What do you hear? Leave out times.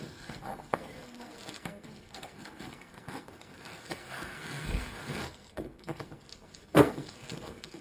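Gold foil wrapping crinkling and cardboard packaging rustling as a giant chocolate block is unwrapped by hand.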